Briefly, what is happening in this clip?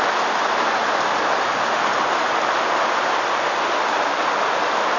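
Steady rain falling: an even hiss that holds at one level throughout, with no thunder.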